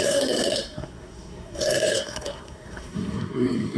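Two loud slurping sips from a teacup, the first about a second long and the second shorter, about two seconds in. A low, rippling snore begins about three seconds in.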